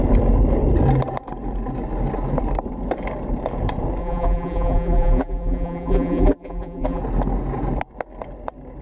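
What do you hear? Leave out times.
Mountain bike rolling fast over a dirt trail: steady tyre noise on dirt and gravel, with the bike's parts rattling and clicking over the bumps. The noise drops briefly several times.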